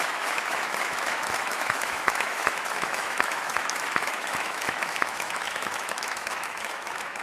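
Audience applauding: many hands clapping in a dense, steady patter that thins out a little near the end.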